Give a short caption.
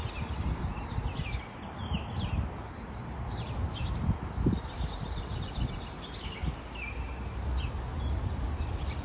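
Songbirds chirping and singing, many short calls throughout.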